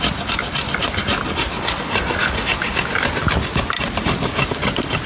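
A knife and a hatchet blade shaving bark and wood off a peeled walking stick, in a quick, irregular series of short scraping strokes.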